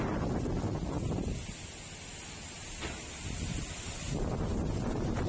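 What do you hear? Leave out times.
Gusty storm wind tossing the trees and buffeting the microphone.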